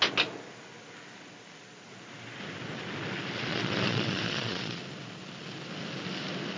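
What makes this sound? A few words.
sea waves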